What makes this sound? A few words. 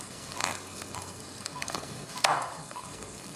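patient monitor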